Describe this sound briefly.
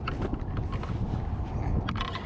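Wind buffeting an action camera's microphone, with dense clicking and rattling from handling a fishing rod and spinning reel while fighting a fish.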